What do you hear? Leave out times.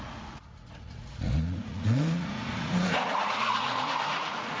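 Nissan 370Z's 3.7-litre V6 exhaust as the car drives and accelerates hard.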